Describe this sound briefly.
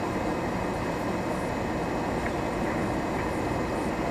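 Steady running noise of a vehicle driving on a snow-covered road at about 40 km/h, engine and tyres heard from inside the cabin, with a few faint ticks.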